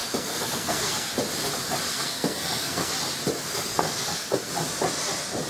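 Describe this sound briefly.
GWR 6400 class pannier tank locomotive 6430 pulling away under steam: a loud steady hiss of escaping steam over short exhaust beats that come quicker as it gathers speed.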